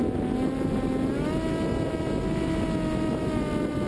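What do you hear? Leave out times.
Electric motor and propeller of an FPV model plane heard through its own onboard camera: a steady whine whose pitch dips and comes back up several times, over a rush of airflow noise.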